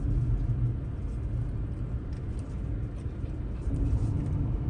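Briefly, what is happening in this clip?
Car driving along a road, heard from inside the cabin.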